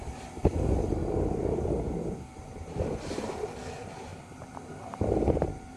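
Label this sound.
vacuum cleaner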